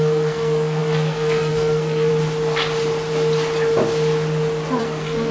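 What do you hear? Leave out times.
Himalayan singing bowl sounding a steady, sustained hum that does not fade: a low tone and a higher tone held together, pulsing slightly.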